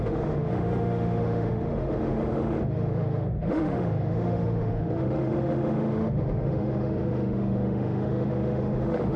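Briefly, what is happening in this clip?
Stock race car's engine heard loud from inside the cockpit, running under load on track.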